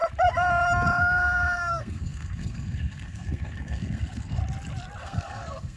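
A rooster crowing, one long held crow of about two seconds at the start, with a fainter chicken call about three and a half seconds in. Water pours and trickles into a tub underneath.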